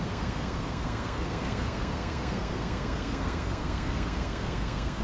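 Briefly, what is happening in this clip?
Steady rush of the Düden river's water pouring through a stone-lined channel around stepping stones.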